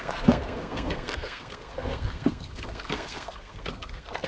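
Sea water sloshing and splashing against the hull of a small outrigger boat, with a few short knocks, the strongest about half a second in.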